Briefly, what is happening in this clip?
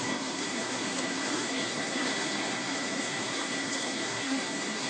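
Steady hum of reef-aquarium pumps with water circulating, a constant noisy wash carrying several even tones, including a thin high whine.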